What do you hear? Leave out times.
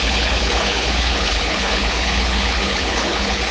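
Spiced onion masala sizzling steadily in a steel kadai over a gas flame, with a steady low hum underneath.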